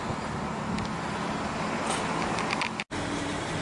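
Steady city street traffic noise, a low rumble of passing cars and trucks, broken by a brief dead gap about three seconds in.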